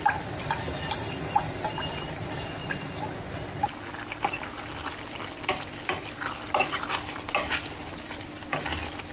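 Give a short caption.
A spoon stirring in a cooking pot, knocking irregularly against the sides, over a faint steady hum.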